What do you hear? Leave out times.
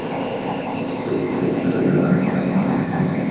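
Running noise inside a JR Kyushu 305 series electric train's motor car: rail and wheel noise under the traction motors' whine, whose tones slide slowly down in pitch as the train slows.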